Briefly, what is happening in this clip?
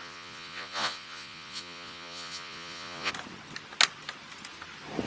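Sharp clicks and clacks of a black plastic engine housing and nearby metal parts being handled and fitted onto a car engine by hand, with about five louder knocks spread through.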